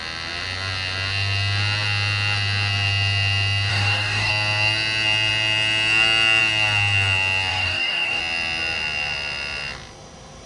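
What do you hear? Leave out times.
Lindsay AirGraver pneumatic engraving handpiece buzzing as its graver cuts shading into metal.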